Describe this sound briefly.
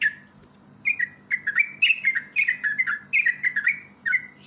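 Yellow-vented bulbul singing: two short chirps.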